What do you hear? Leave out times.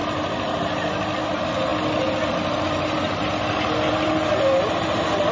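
Escort 335 tractor's diesel engine running steadily as the tractor pulls a land leveler, growing slightly louder as it comes closer.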